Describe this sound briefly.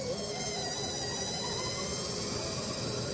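Small electric winch on a 1/10-scale RC crawler running under load, its motor and gears whining steadily as it reels in the line to pull a stuck RC truck up a sandy bank.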